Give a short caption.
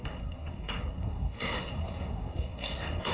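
Metal fork clinking and scraping against a ceramic bowl while noodles are stirred, with soft wet clicks and a few sharper clinks.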